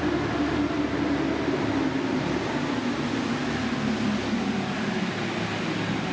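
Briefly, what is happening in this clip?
Rubber-tyred Paris Métro train running along the platform behind the screen doors: a steady rumble and rush.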